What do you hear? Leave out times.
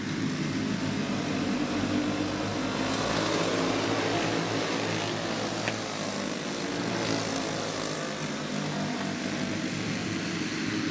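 A pack of dirt-track racing go-karts running around the oval, their small engines buzzing at high revs, swelling and fading as the karts come past.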